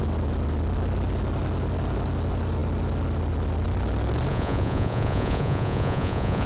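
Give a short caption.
Land Rover engine heard from inside the cab as it crawls off-road, the revs rising and falling again and again over rough, muddy ground.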